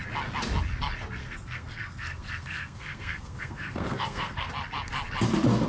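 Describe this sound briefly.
A flock of domestic ducks quacking in a rapid, steady chatter.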